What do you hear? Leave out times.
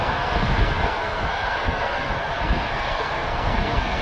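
Electric-locomotive-hauled passenger train passing at speed.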